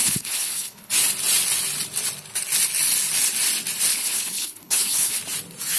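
Thin plastic bag crinkling and rustling on and off as it is squeezed and wrapped by hand over a motorcycle carburetor's intake.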